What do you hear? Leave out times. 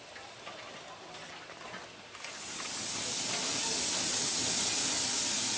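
Narrow-gauge steam train moving off.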